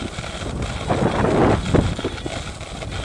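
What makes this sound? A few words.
wind noise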